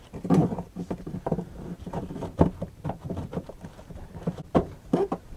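Irregular scratching, rustling and light knocks of hands digging insulation out of a freshly cut hole in a camper's interior wall panel, clearing it through to the outer skin.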